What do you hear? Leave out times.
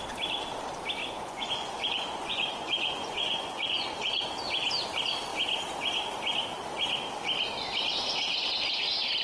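Forest ambience.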